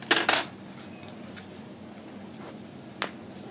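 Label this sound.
pencil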